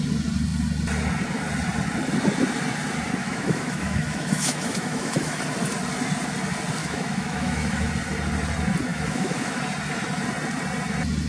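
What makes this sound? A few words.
ferry engine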